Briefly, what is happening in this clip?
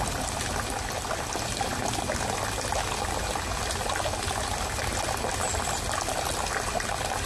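Steady sound of running, trickling water, even throughout, with a few faint clicks.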